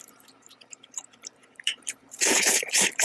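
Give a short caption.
Wet, close-up slurping and chewing of black-bean-sauce noodles.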